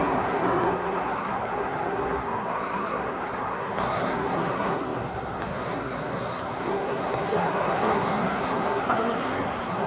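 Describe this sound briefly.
Steady outdoor background noise of distant road traffic, with a faint hum that comes and goes.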